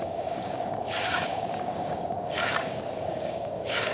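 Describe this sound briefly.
Dry wheat stalks being cut by hand with a sickle.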